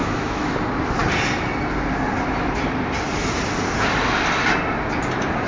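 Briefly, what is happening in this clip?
Automated paper-sack packing machine running, its pneumatic cylinders letting off short hisses of compressed air at irregular intervals over a steady machine din.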